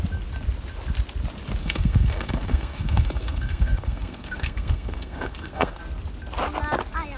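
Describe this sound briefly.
A flock of sheep and goats feeding on fallen carob pods: many sharp crunching clicks of chewing and hooves on stony ground over a low rumble.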